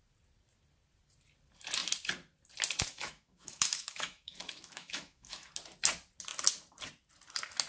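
Clear slime packed with plastic beads being pressed and squeezed by hand, giving a run of crunchy, crackling squishes that start about two seconds in and come roughly once or twice a second.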